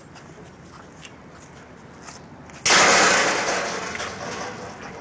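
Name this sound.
noise burst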